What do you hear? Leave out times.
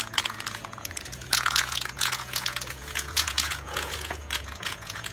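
Aerosol spray-paint can being shaken hard.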